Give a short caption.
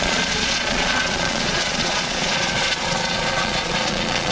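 Eurocopter EC135 medical helicopter flying low overhead, its rotor and turbine noise loud and steady throughout.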